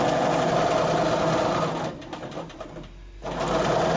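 Bernina domestic sewing machine stitching steadily while free-motion quilting. It stops about one and a half seconds in, then starts stitching again about a second and a half later.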